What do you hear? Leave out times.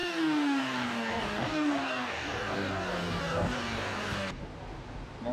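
Minarelli AM6 two-stroke single, kitted to 100cc with a 2Fast cylinder, making a first full-throttle power run on a motorcycle dynamometer.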